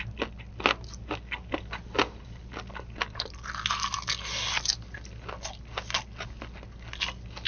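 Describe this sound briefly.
Close-miked eating of a soft braised chicken drumstick in spicy sauce: biting and pulling meat off the bone and chewing it, with many sharp wet mouth clicks and a few longer sucking noises.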